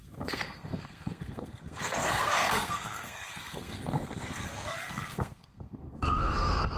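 Electric RC monster truck's motor whining loudly as it speeds up the ramp, quieter while the truck is in the air, then a steady high whine from about five and a half seconds in as it drives on after landing.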